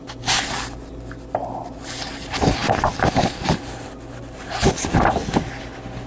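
A sheet of printer paper rustling as it is held and moved by hand, in several short bursts.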